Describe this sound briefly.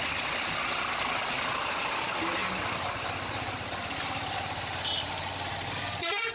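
Traffic noise heard from a moving vehicle, with engine and road noise and vehicle horns honking.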